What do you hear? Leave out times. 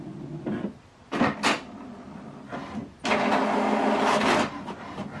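HP DeskJet 4120e inkjet all-in-one running a colour copy job.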